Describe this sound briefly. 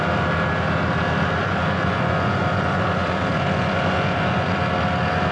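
Fire truck engines running steadily at idle, heard in several spliced takes.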